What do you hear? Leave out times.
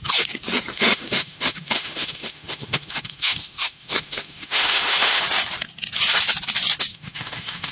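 Hot oil sizzling as food deep-fries in a cast-iron pot, in stretches broken by cuts.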